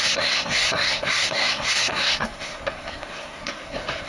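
Hand-operated barrel air pump inflating a float tube's inflatable seat: a rush of air with each stroke, about two strokes a second. The pumping stops a little past halfway, leaving quieter rustling and a few clicks as the tube is handled.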